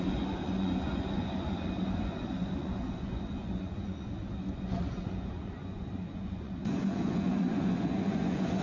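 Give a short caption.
Alstom Citadis 302 tram running on street track.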